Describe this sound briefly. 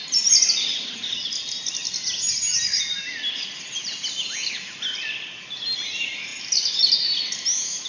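Dawn chorus in woodland: many songbirds singing at once, their chirps and trills overlapping without a break.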